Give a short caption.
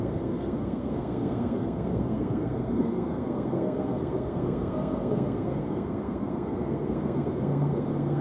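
Greater Anglia intercity train of Mark 3 coaches, propelled by a Class 90 electric locomotive, rolling slowly through the station with a steady rumble and short wheel squeals several times on the curve.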